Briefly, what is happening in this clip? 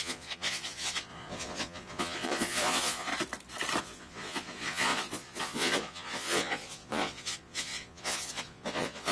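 Foil wrappers of Optic NFL trading-card packs being torn open and crinkled by hand: a steady run of irregular crackling and tearing.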